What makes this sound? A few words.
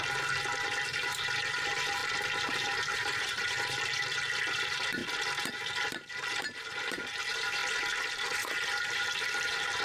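cleaver chopping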